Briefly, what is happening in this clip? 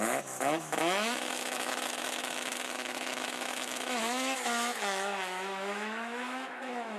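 Drag racing car launching and running down the strip under full throttle.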